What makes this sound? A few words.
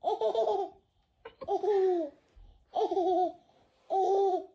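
baby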